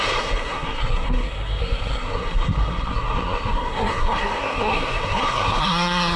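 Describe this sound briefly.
Stihl two-stroke chainsaw bucking an oak log. The engine revs up and down in several dips.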